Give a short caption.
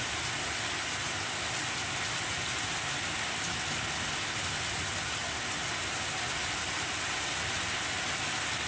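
Rain falling steadily on banana plants, a dense, even hiss that neither builds nor lets up.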